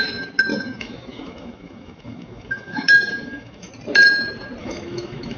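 Small glass Hero's-engine bulb on its wire holder clinking against the rim of a drinking glass of water: four light clinks, each with a short glassy ring, about two and a half seconds in and three and a half seconds in among them.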